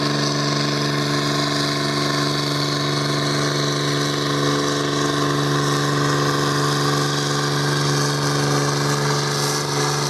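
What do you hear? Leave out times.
Volvo BM 2654 tractor's diesel engine running at a steady high pitch under heavy load as it hauls a weight-transfer sled down the pulling track.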